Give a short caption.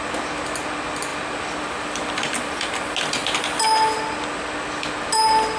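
Computer keyboard being typed on in scattered runs of clicks.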